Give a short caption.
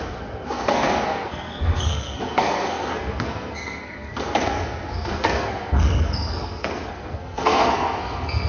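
Squash rally.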